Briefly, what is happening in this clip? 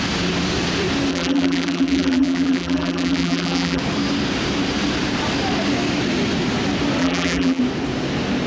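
Passenger coaches rolling slowly past, their wheels clicking over the rail joints, with a diesel locomotive's engine running steadily under the train noise.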